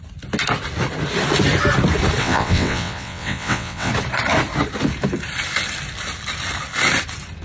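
Plastic packaging bags rustling and crinkling as they are handled and pulled from a cardboard box with foam inserts, in irregular bursts with a few sharp crackles starting about half a second in.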